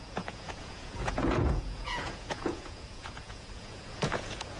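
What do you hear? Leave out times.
A door being handled: scattered wooden knocks and clicks.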